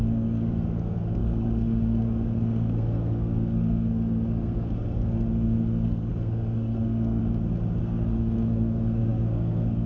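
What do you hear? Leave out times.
Cessna 310Q twin piston engines and propellers droning steadily in the cabin at approach power, with gear and flaps down.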